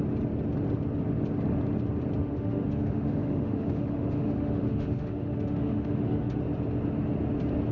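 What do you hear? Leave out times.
Steady drone of an expressway bus heard from inside the cabin at cruising speed.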